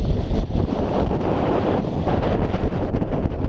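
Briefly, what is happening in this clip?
Strong wind blowing across the camera's microphone: a loud, steady, rumbling rush of noise.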